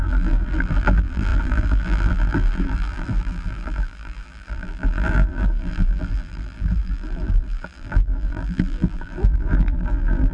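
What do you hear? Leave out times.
Heavy low rumble of wind and handling noise on a camera mounted to a kayak, with a steady hiss and scattered sharp knocks as the boat and gear are moved about on river gravel.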